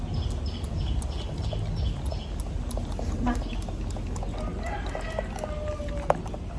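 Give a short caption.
A macaque's fingers pick and rustle through a man's hair, with faint crackling clicks throughout. Birds call in the background.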